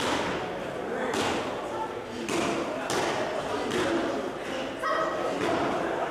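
Boxing gloves landing punches in a live bout: about seven sharp thuds at uneven intervals, roughly one a second, echoing in a large hall. Shouting from the corners and spectators runs underneath.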